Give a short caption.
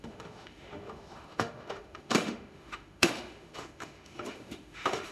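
Scattered clunks and knocks as parts of a citycoco electric chopper scooter are handled and fitted by hand.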